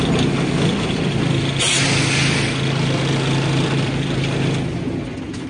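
Vehicle engine running, heard from inside the cab, with a short burst of hissing about two seconds in; the engine sound fades away near the end.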